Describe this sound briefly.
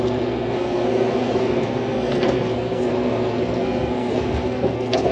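Hydraulic excavator's diesel engine running steadily while it digs, with a few sharp knocks scattered through.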